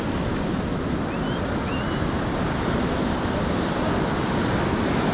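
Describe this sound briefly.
Ocean surf washing and breaking on the beach in a steady rush, with wind buffeting the microphone.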